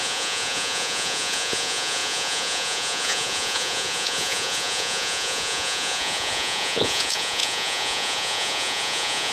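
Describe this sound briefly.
A few sharp clicks and knocks of plastic parts and a screwdriver being handled, over a steady hiss.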